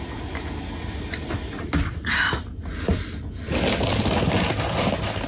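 Two sharp knocks about a second apart, then fast-food packaging rustling and crinkling as it is handled at the table.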